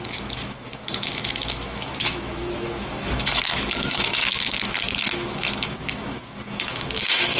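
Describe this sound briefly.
Clear plastic lollipop wrapper crinkling as it is twisted and pulled off the candy, in several bursts.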